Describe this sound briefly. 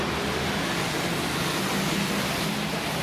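Steady outdoor background noise: an even rush with a low hum underneath, holding level throughout with no distinct events.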